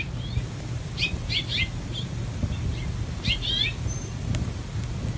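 House finches calling: faint, short chirps in quick clusters of three or four, each cluster coming every second or two.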